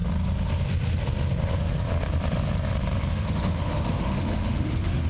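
Car engine running hard under load as the car pushes through a mud bog, its wheels churning the mud.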